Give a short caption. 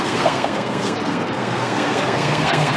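Steady wind on the microphone with small waves lapping at a sandy shore.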